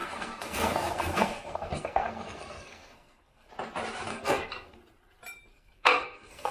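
Rasping of an old handsaw cutting through a plasterboard ceiling to enlarge a downlight hole for about three seconds, followed by a few sharp knocks.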